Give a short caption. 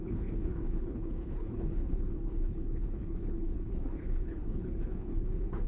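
Steady cabin noise inside a Boeing 747-400 taxiing after landing: the jet engines and cabin air make a constant low rumble with a steady hum. Faint passenger voices run underneath.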